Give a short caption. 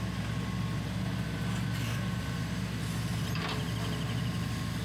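Diesel engines of two hydraulic excavators, a Sumitomo SH120-3 long-reach and a Hitachi EX200-5, running steadily under digging load as a low drone. A few brief clanks from the boom and bucket work come through it.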